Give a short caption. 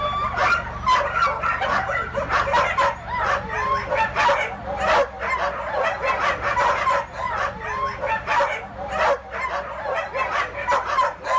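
Many dogs barking and yelping at once in a continuous, overlapping chorus of kennel barking.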